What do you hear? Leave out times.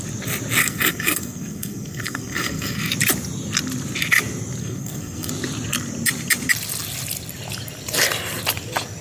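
People eating rice and ghee-roasted mutton by hand off banana leaves: fingers squelching through the food, chewing and mouth smacks.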